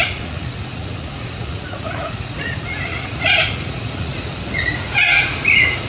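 Short meow-like calls, about four of them a second or two apart, the loudest about five seconds in, with fainter short chirps between.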